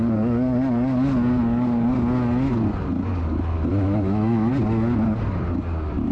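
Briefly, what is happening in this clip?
Small-bore two-stroke dirt bike engine revving up and down over and over as it is ridden hard on a trail, its pitch rising and falling with the throttle over steady wind and road noise.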